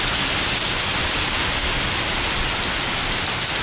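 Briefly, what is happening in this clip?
Steady rain falling.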